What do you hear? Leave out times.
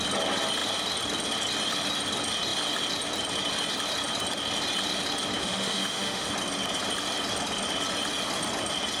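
A Victoriam pocket folding and gluing machine running steadily while folding and gluing cardboard envelopes.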